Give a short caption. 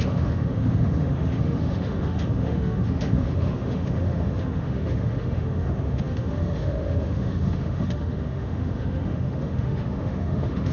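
Car cabin noise while driving: engine and tyre noise heard from inside the car as a steady, low, even rumble.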